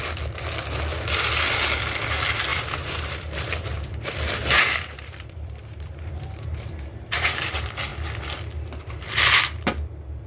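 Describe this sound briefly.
A thin plastic bag crinkling as dry soybeans are poured from it into a plastic tub.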